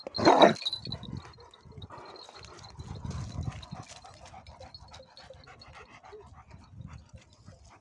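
Large livestock-guardian dogs close by: one short, loud dog vocalisation about half a second in, then the dogs panting and moving about, with footsteps crunching on stony ground.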